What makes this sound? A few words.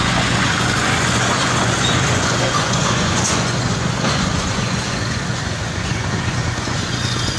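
truck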